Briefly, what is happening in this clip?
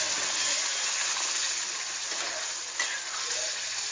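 Stuffed gourds in a spiced oil-and-masala gravy sizzling in a kadhai with a little added water, while a steel spatula stirs them.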